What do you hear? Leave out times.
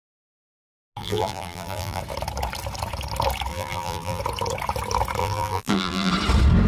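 Dubbed truck sound.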